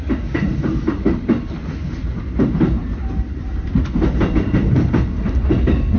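Keihin-Tohoku Line electric commuter train pulling out of the station, its wheels clacking irregularly over the track with a steady low rumble, heard from inside the front car.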